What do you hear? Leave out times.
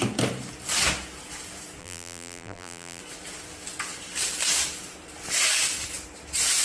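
Newspaper gift wrapping being torn and crumpled off a present, in a string of separate rustling rips.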